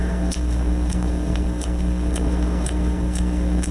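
Scissors snipping into the seam allowance of waterproof canvas to clip it around a curve: short, faint snips about two a second.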